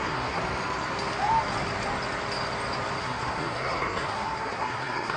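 Large wheel loader's diesel engine running steadily as it moves off, fading slightly toward the end, with a brief squeak about one and a half seconds in.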